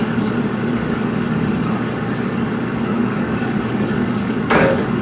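Kitchen tap running into a sink as dishes are washed, a steady rush of water. About four and a half seconds in, one sharp knock rings out, the loudest sound.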